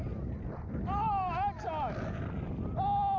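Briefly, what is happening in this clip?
On-ride sound of a Vekoma Space Warp launched roller coaster at speed: a heavy, constant rush of wind buffeting the rider-mounted microphone.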